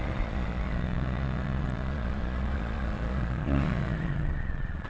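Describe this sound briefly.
Vitacci XMT 250 motorcycle engine under way. Its pitch climbs and falls several times as it accelerates and slows.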